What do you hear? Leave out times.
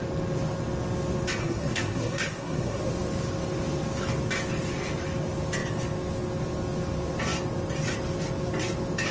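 Metal ladle knocking and scraping against a large wok as fried Hokkien mee noodles are stirred and tossed, in irregular clanks over a steady kitchen hum.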